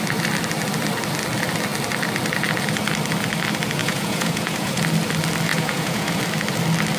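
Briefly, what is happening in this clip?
Egg sizzling and crackling as it cooks inside the Rollie Eggmaster's heated non-stick tube.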